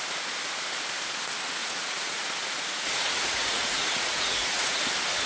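Steady hiss of a rainforest insect chorus, crickets among it, with rain falling. A low rumble joins about three seconds in.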